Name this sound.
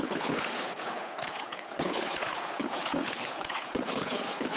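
fireworks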